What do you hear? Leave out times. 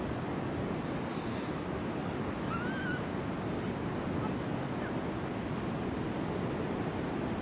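Ocean surf: waves breaking in a steady, unbroken wash.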